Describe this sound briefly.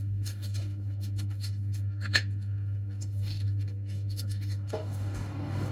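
Silicone pastry brush dabbing egg yolk onto soft dough balls on parchment paper: faint soft taps and paper rustles over a steady low hum.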